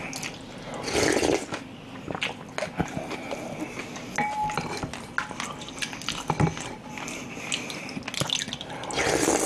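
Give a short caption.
Close-miked eating of pork and rice soup: chewing with many small wet mouth clicks and the tap of chopsticks on the bowl.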